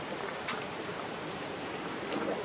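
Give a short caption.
Steady high-pitched drone of an insect chorus.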